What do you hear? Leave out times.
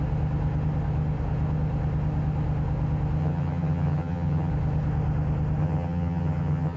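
Twin-turbocharged 454-cubic-inch LS V8 running on an engine dyno.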